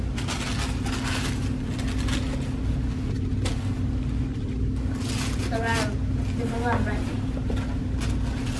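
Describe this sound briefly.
Cardboard box lid and tissue paper rustling and crinkling now and then as a clothing box is opened and the paper wrapping is folded back, over a steady low hum.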